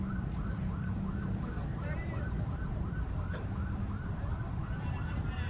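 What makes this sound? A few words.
siren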